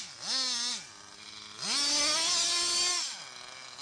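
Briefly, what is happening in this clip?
Radio-controlled touring car's motor revving hard in repeated bursts, its pitch climbing and falling as the car accelerates and slows, with a lower steady running sound between the bursts.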